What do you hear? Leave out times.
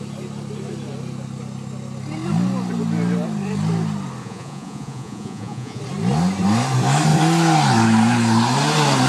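4x4 off-road vehicle engine revving hard in two long bursts, its pitch climbing and falling under load, with a loud rushing noise over each burst, as on a steep off-road climb. In between it runs lower and quieter.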